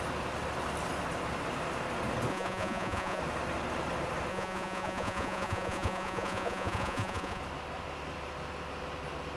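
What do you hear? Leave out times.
A vehicle engine running steadily.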